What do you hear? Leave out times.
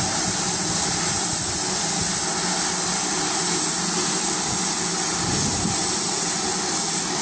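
GWR 5600 class 0-6-2 tank engine No. 5643 standing in steam, giving off a steady hiss of escaping steam.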